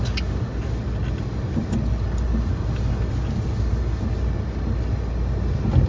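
Vehicle driving slowly over a rough dirt road, heard from inside the cab: a steady low rumble of engine and tyres with small rattles and knocks, and one sharper jolt about five and a half seconds in.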